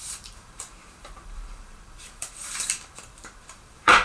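Soft rustling as a trading card is slid into a clear magnetic one-touch holder, then one sharp click near the end as the magnetic case snaps shut.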